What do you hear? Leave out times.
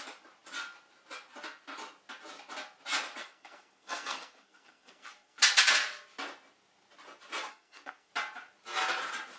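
Stovepipe damper rod and plate being fitted into a black steel stovepipe: a string of light metallic clicks, scrapes and rattles against the pipe.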